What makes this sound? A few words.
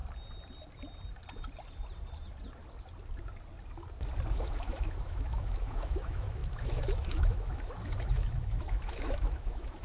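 water lapping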